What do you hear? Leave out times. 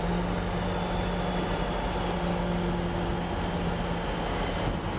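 Heavy diesel engine running.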